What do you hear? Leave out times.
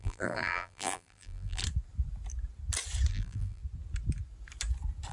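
Sharp metallic clicks and clacks of an AR-15 rifle being worked by hand: the magazine tapped and the action racked while a mud-fouled rifle fails to feed its last round.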